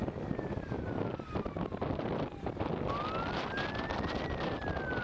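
Gusty wind buffeting the microphone, with a siren wailing over it: its pitch falls slowly, climbs again about three seconds in, then falls once more.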